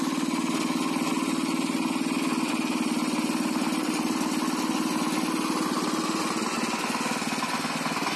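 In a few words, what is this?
tiller engine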